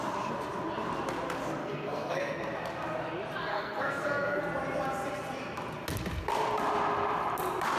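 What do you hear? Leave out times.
Paddleball rallies: the rubber ball cracks sharply off solid paddles and the front wall, with echo from a large indoor court hall.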